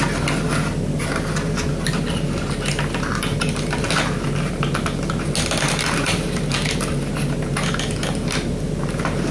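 Light, irregular clicks and scrapes as the pieces of a 3D puzzle model are handled, slotted and pressed together.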